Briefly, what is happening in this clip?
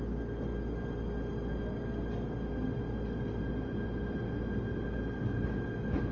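Shinano Railway SR1 series electric train running, heard from inside the carriage.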